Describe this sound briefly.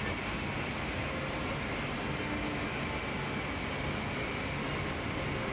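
Audi A4 TDI being run on a rolling-road dyno: the engine, the spinning rollers and the cooling fan make a loud, steady rush with a faint whine.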